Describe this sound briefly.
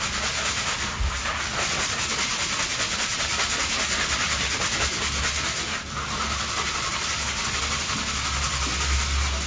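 Fingertips scrubbing a scalp through thick shampoo lather: a soft, steady rubbing of wet, foamy hair, with a few short lulls.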